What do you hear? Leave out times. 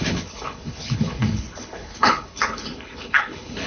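Alaskan malamute making quiet dog noises while a toothbrush scrubs its teeth, with scattered light clicks and rubbing.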